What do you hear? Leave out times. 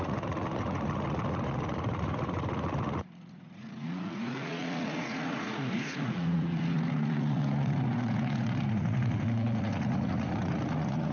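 Mega mud trucks' engines running, in several clips joined by abrupt cuts.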